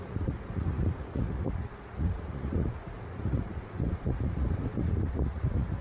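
Low, irregular rustling with soft knocks, several a second.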